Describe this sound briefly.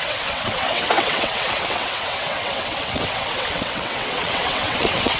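Small sea waves lapping and splashing at the shore: a steady wash broken by scattered small splashes.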